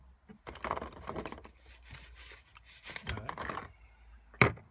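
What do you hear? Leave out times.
Metal sockets and a socket wrench clinking and knocking as they are handled among charging cables and a clear plastic tool case, with the plastic rustling in between.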